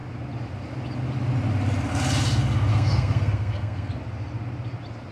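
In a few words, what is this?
rumble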